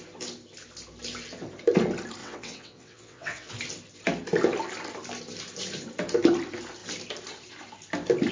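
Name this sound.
pouring water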